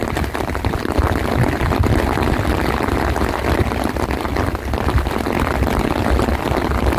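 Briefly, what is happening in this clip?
Steady rain.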